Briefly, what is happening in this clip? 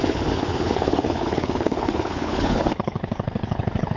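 Helicopter running close by, its rotor giving a fast, even chop, with the pitch slowly falling and rising.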